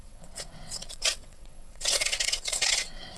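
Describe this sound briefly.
A 3x3 plastic speed cube being turned rapidly by hand during a solve: bursts of quick clicking and scraping from the layers.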